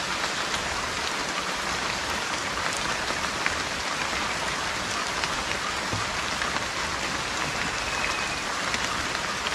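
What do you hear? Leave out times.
Steady rain falling: an even hiss of many small drops.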